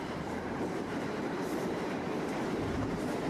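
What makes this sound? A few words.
rushing noise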